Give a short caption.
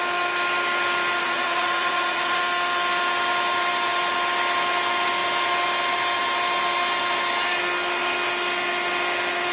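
Table-mounted router with a flush-trim bit running at full speed together with its dust-extraction vacuum, while a timber cap-rail blank is fed past the bit to trim it to its template. A loud, steady whine that holds its pitch throughout.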